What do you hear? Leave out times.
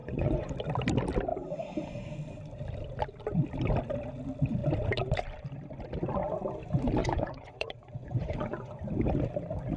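Underwater sound heard through a camera's waterproof housing: scuba regulator exhaust bubbles gurgling and rushing, with frequent knocks and a steady low hum underneath.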